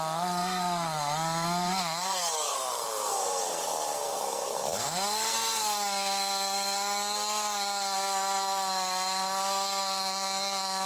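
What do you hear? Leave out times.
Ported Stihl 026 two-stroke chainsaw running at full throttle in a silver maple log, its pitch wavering under load.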